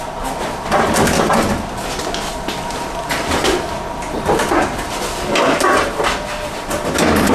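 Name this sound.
hand tools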